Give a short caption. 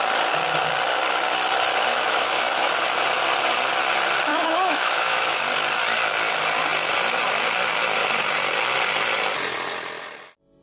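Homemade jigsaw, a 12V DC motor driving a reciprocating jigsaw blade, running steadily while cutting through an MDF board.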